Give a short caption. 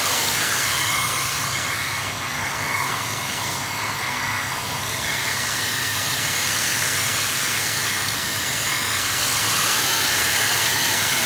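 Handheld hair dryer blowing steadily with a thin, high motor whine, drying freshly sprayed leather lacquer; its level swells a little as it is moved over the seat.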